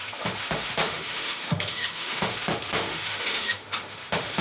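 Boxing gloves smacking a focus mitt in quick combinations: sharp slaps in clusters of two or three, about nine in all.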